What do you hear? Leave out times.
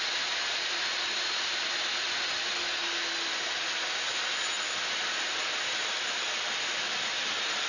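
Portable table saw running steadily, its two stacked 1/8-inch blades cutting a quarter-inch groove for a drawer bottom as boards are fed along the fence.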